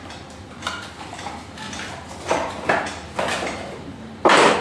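Unboxing handling: a white cardboard box and plastic-bagged camera mounts moved about on a wooden table, giving a string of light knocks and rustles, with one louder knock near the end.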